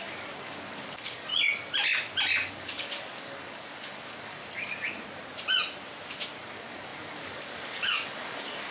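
Birds chirping: a quick cluster of calls about a second in, then single short, falling chirps every few seconds, over a steady background hiss.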